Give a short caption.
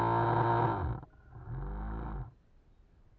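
Motor of a small radio-controlled boat whirring in short on-off spells, mixed with sharp clicks and knocks.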